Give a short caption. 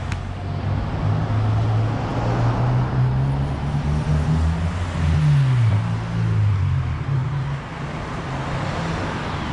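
Street traffic: cars passing on the road close by.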